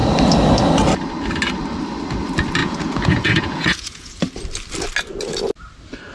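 Metal spatula and tongs clinking and scraping against enamelware camp plates as food is served: a string of sharp clinks, the loudest about three and a half seconds in, after a brief steady hiss at the start.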